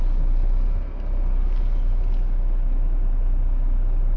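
Heavy goods vehicle's diesel engine running, a steady low rumble that cuts off abruptly near the end.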